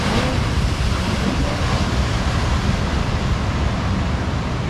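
Steady road and wind noise of a moving car, a low rumble with a rushing hiss over it.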